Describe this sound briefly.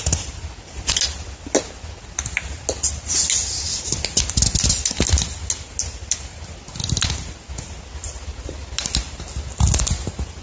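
Handling noise from a phone held close to the microphone: scattered soft clicks and taps with short rustles of fingers and bedding.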